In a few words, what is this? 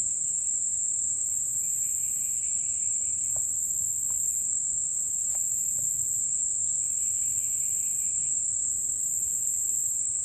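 insects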